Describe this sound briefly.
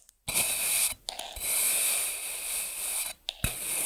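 Kitchen knife cutting through a block of kinetic sand.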